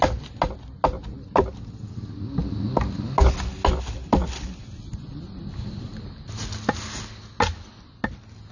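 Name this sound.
hatchet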